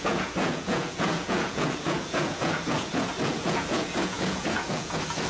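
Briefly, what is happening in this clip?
Steam locomotive pulling away, its exhaust chuffs starting slow and quickening until they run together into a continuous beat.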